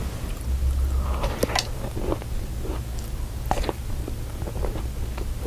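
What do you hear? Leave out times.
Close-miked chewing and biting of cookie pie.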